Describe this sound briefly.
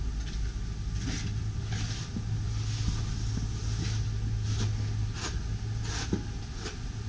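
A steady low rumble under scattered clicks and taps and short stretches of scraping, as a notched trowel spreads tile adhesive on a concrete slab.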